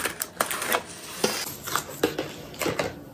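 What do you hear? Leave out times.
Camera-box packaging being unpacked by hand.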